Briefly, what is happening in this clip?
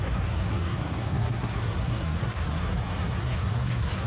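Outdoor background.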